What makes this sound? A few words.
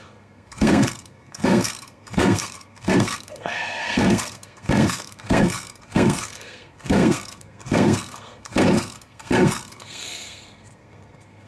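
pull starter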